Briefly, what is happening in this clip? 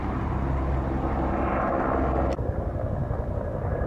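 Firefighting aircraft working overhead. First comes the steady drone of a Sikorsky S-64 Skycrane heavy-lift helicopter's turbines and rotor.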